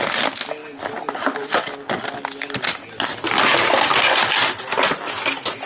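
Cellophane shrink-wrap on a trading-card box crinkling as it is torn off and handled, with a louder stretch of crinkling about three and a half seconds in.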